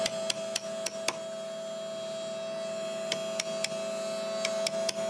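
Chisel struck with a mallet, chopping a mortise in hardwood: a run of sharp knocks about four a second, a pause of about two seconds, then another run of knocks. A steady hum lies under the strikes.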